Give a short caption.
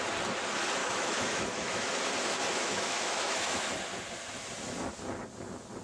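Wind and small waves washing onto a sandy beach.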